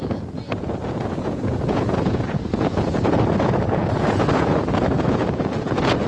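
Wind buffeting the microphone from a moving vehicle, a loud rumbling rush over the vehicle's road noise.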